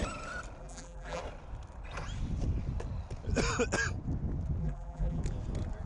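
An Arrma Granite RC monster truck's electric motor and tyres running, with a short burst at the start and a steady low rumble through the second half as it drives off across the ground.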